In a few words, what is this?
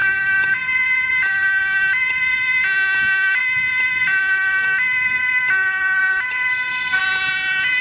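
ambulance siren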